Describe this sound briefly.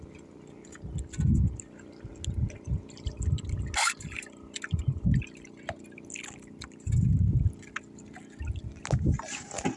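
Sea water lapping and splashing against the hull of a small outrigger boat, with irregular low thuds and a few sharp knocks.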